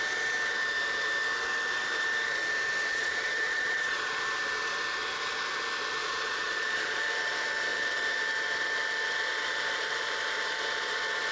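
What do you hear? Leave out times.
Handheld leaf blower switched on, spinning up quickly to a steady whine and running continuously as it blows air into a fire pit.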